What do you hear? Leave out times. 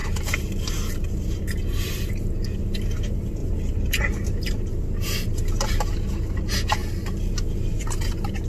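A man chewing a big mouthful of burrito, with soft wet chewing and small scattered clicks, over a steady low hum inside a car's cabin.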